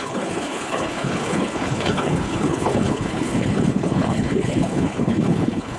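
Wind buffeting the microphone over water sloshing against a small boat's hull on a choppy sea: a steady, uneven rush with a few faint ticks.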